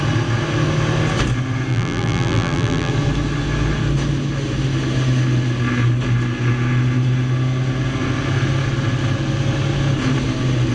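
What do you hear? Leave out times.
Ford Escort Mk2 race car's Millington four-cylinder engine, heard from inside the cabin.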